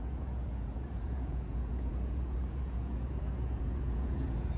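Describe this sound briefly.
City street traffic: a steady low rumble of engines.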